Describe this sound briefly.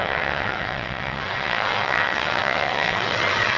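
Airbus A319-112's two CFM56 turbofan engines at approach power on final.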